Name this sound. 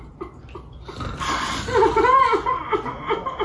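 breathing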